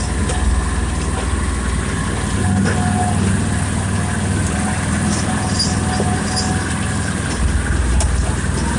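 Argo Frontier 6x6 amphibious ATV's engine running as it drives slowly over a rough dirt trail, with a few knocks from the bumps near the end.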